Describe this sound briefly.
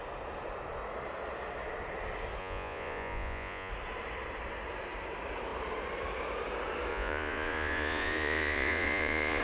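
Embraer ERJ-190's twin GE CF34 turbofans spooling up to takeoff power.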